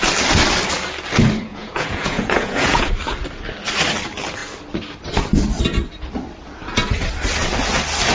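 Plastic wrapping rustling and crinkling against cardboard as a hand pulls packed parts around inside a box, in irregular bursts with a few light knocks.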